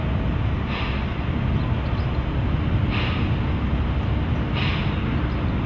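C11 steam locomotive's exhaust chuffing slowly, four hissing chuffs roughly two seconds apart, over a steady low rumble.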